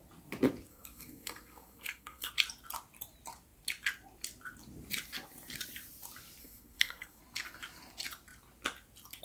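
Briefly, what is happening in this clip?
Bubble gum being chewed close to the microphone.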